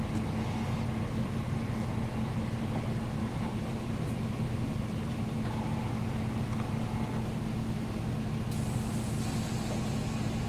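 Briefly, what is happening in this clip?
Vehicle engine idling steadily, a low even drone with a few faint clicks over it.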